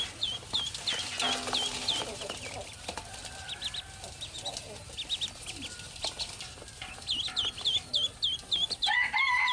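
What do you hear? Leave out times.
Baby ducklings peeping.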